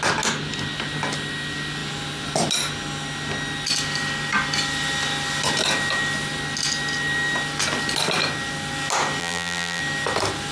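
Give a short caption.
Steel bar clamps clanking and knocking as they are handled, slid and tightened onto wooden strips: a dozen or so irregular sharp metal knocks, some ringing briefly, over a steady low hum.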